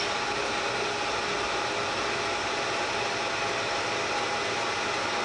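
Harrison 21x60 metal lathe running under power feed, its tool taking a cut along a long metal bar and peeling a big chip. Steady whine of several tones over an even rough cutting noise.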